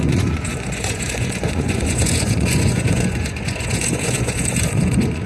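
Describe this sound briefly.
Wind buffeting the microphone.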